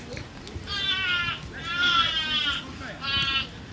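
Three high-pitched, wavering shouts from children, the middle one the longest and loudest.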